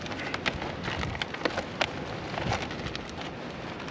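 Foil food pouch crinkling as it is torn open and handled: a rapid, irregular scatter of small crackles.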